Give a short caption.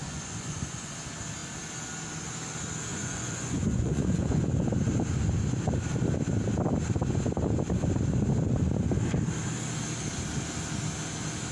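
Midea MDV DC inverter multi-zone outdoor condensing unit running steadily.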